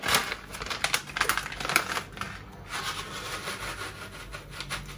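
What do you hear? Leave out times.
A plastic spice packet crinkling and rustling as it is handled and shaken out over a pot of soup, with scattered light clicks.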